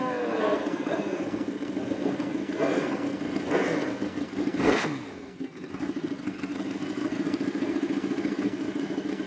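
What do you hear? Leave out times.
Kawasaki KZ drag bike's engine idling steadily close by, with its pitch sweeping up and down a few times as revs rise and fall.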